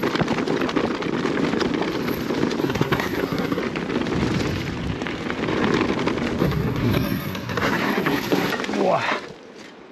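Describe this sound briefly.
Cube Stereo Hybrid 160 SL e-mountain bike rolling fast downhill over a rough trail: continuous crackling and rattling of tyres on stones and dirt, picked up by a chest-mounted action camera.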